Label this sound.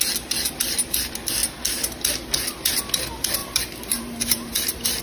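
vegetable peeler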